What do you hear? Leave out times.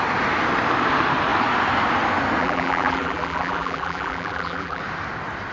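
Airbus A320-214's CFM56 jet engines at takeoff thrust during the takeoff roll.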